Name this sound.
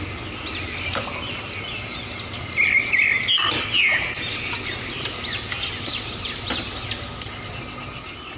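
bird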